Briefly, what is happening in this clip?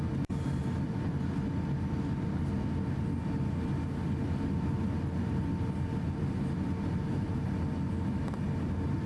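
Cabin noise inside an Airbus A350-900 taxiing: a steady low rumble from the Rolls-Royce Trent XWB engines at taxi power, the air conditioning and the rolling gear, with a constant hum over it.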